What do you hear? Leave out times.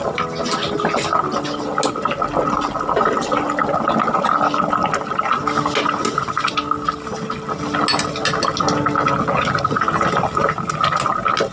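Pot of rawon (black beef-and-offal soup) bubbling at a boil, stirred with a ladle that clinks and scrapes against the enamel pot now and then, over a steady high-pitched tone.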